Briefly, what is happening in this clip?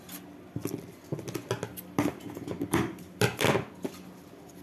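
Metal scissors snipping sewing thread.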